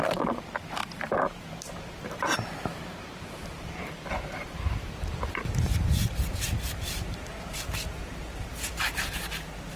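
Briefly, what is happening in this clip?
Knife cutting apart a whole raw chicken on a wooden cutting board.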